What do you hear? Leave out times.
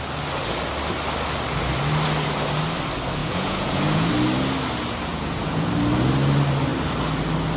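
Toyota off-road SUV engines revving at low speed, the engine note climbing in pitch a few times.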